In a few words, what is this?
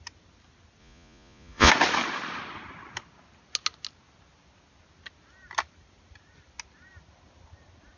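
shotgun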